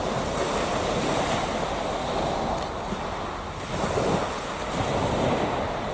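Wind and waves at the shore: a steady rushing noise with no engine tone, swelling twice in the second half.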